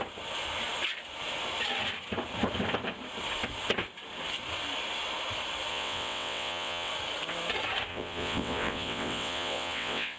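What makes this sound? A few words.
steam locomotive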